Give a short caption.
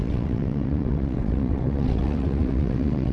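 Steady low rumble of a passing paddle steamer, its paddle wheels churning the water, with wind buffeting the microphone.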